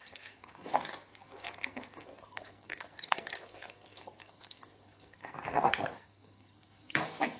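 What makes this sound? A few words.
dog eating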